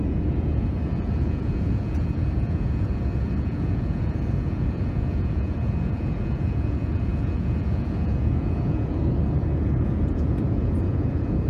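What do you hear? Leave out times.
Steady engine and airflow drone of an Airbus A320-200 in flight, heard from a window seat inside the cabin.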